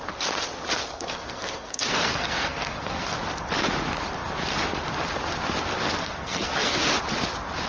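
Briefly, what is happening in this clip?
Dry leaf litter crunching in scattered crackles under a person's feet and knees.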